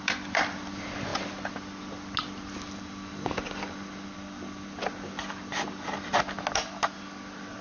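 Handling noise from a camcorder: scattered clicks and knocks, the loudest near the start and about six and a half seconds in, over a faint steady hum. The blinking LED circuit itself is silent.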